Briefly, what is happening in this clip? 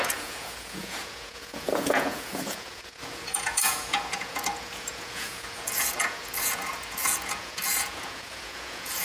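A ratchet wrench clicking in repeated short strokes as it tightens the socket-head bolts of a brake caliper bracket, with a spanner holding the lock nut on the other side.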